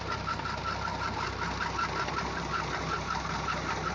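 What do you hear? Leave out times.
Ghazi diesel tractor engine running steadily with a fast, even rhythm, driving a tubewell pump through its PTO shaft and a flat belt over a large pulley.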